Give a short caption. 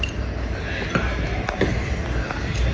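Wooden chopsticks clinking against a white ceramic bowl while eating.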